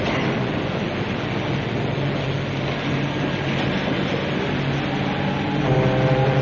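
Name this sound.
ship whistle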